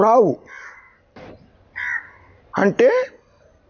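A crow cawing twice, two short harsh calls about a second apart, quieter than a man's speech that comes before and after them.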